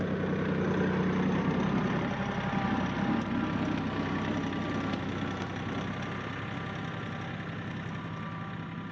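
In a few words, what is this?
tractor engine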